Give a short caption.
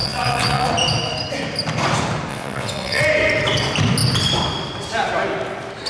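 Live pickup-style basketball game in an echoing gym: the ball bouncing on the hardwood floor, sneakers squeaking in short high chirps, and players calling out across the court.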